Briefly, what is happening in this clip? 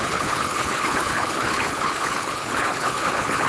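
Motorcycle running steadily along a road, with wind and road noise on the microphone.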